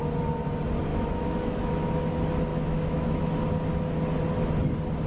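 Battery-electric New Flyer XE40 city bus running at a steady speed, heard from inside. Its Siemens ELFA2 traction motor gives a steady whine of several tones over road and tyre rumble.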